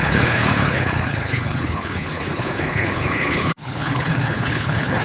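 Small commuter motorcycle's engine running steadily. The sound cuts out for an instant about four seconds in, then the engine sound carries on.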